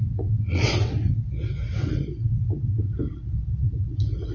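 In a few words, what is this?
screwdriver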